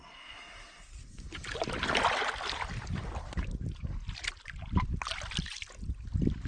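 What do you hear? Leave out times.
A canoe being paddled upriver: irregular paddle strokes and splashing water, with the paddler's breathing.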